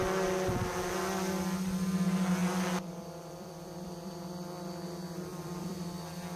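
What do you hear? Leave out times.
A quadcopter on a DJI F450 Flame Wheel frame hovering, its four motors and propellers giving a steady buzzing hum at one held pitch.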